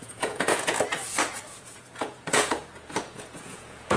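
Plastic speaker enclosure from a plasma TV being handled and unclipped: an irregular series of sharp plastic clicks and knocks as the snap-fit casing is worked apart.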